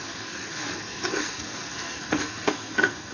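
Chopped water-lily stems and shrimp sizzling in a black kadai while a metal spatula stirs them, scraping and knocking against the pan several times in the second half. The dish is nearly done.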